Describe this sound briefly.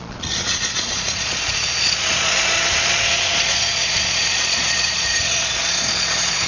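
Angle grinder grinding down the high spots of a stick-welded 6010 root pass on steel pipe.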